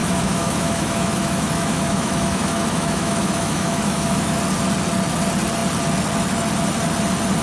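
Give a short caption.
UV laser marking machine running steadily while it engraves glass: an even hiss and low hum with a faint constant whine, unchanging throughout.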